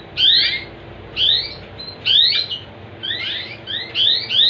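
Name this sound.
canary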